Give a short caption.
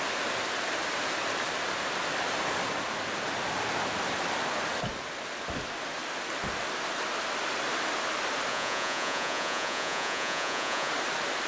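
Steady rushing of water: a fast river in flow and hot-spring runoff spilling down a mineral cone into it.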